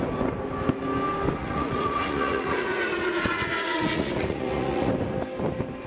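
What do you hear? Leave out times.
Several race car engines running at once, their pitches rising and falling over one another, with a few sharp pops on top.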